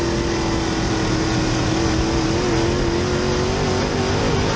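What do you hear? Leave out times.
Super Late Model race car's V8 engine at racing speed, heard from inside the car.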